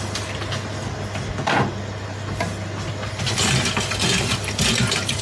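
A hand handling raw shrimp in a stainless steel mesh strainer, with soft, irregular handling sounds from about three and a half seconds in. A single sharp knock about one and a half seconds in.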